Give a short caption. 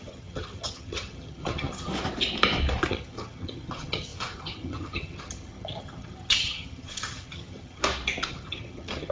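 Biting and chewing of soft pork-floss sponge cakes with a creamy filling: many short, irregular clicky mouth sounds, over a steady low hum.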